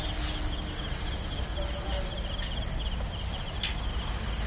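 Insects chirping in short high-pitched pulses, a few a second, over a steady low rumble.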